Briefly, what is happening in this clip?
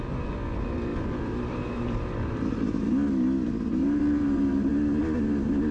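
Yamaha YZ250 two-stroke dirt bike engine running under way, its pitch rising and falling with the throttle.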